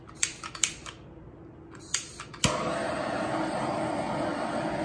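Handheld butane torch being lit: a few sharp igniter clicks, then it catches with a click a little over halfway through and burns with a steady rushing hiss.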